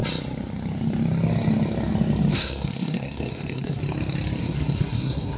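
Diesel engine of a red Nissan Diesel lorry running steadily under load as it climbs a hill, with two brief hisses about a second and two and a half seconds in.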